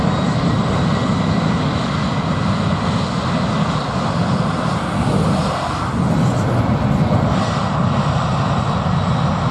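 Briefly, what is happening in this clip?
Four jet engines of a Boeing 747-400 freighter running at high power.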